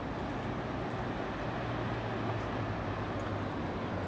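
Steady outdoor background rumble with a constant low hum and no distinct events.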